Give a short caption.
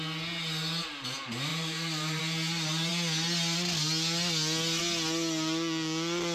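GasGas enduro dirt bike engine held at high revs during a steep hill climb.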